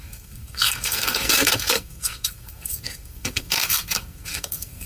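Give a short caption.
A person chewing food with faint, irregular crunches and mouth clicks, close to the microphone.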